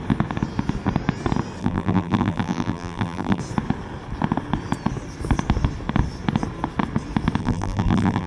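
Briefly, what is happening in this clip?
A fireworks display in a dense barrage.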